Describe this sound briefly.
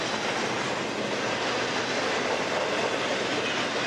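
Intermodal freight train's well cars loaded with trailers and containers rolling past at speed, a steady rumble of steel wheels on the rails.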